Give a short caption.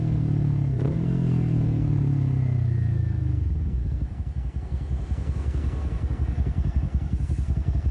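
Kawasaki Ninja 400's parallel-twin engine through an Akrapovic full-system exhaust.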